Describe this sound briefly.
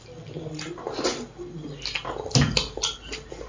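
Close eating sounds: several people chewing and smacking their lips, with many short wet clicks, and fingers squishing rice and curry.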